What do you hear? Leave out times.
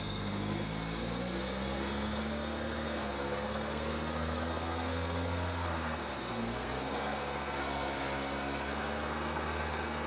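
Car engine running in gear with a front wheel removed, spinning the bare brake disc and hub.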